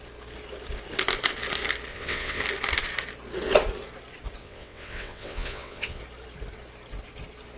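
Clear plastic bag crinkling and rustling as it is handled, most busily from about a second and a half to three seconds in, followed by a few light clicks and knocks.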